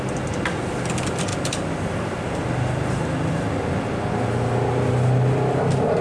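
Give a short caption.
Repsol Honda MotoGP V4 engine running on a test-cell dynamometer, heard muffled through the cell's double safety doors. It holds a steady hum at idle with a few clicks from the control console.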